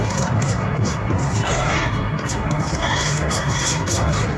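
Soft eating sounds: fingers mixing rice and curry in a ceramic bowl, with scattered small wet clicks and smacks, over a steady low hum.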